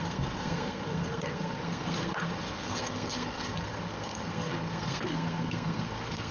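A few sharp little clicks and light ticks of a precision screwdriver and a tiny screw against the metal parts of an opened iPad mini, the sharpest about two seconds in and another about four and a half seconds in, over a faint steady hum.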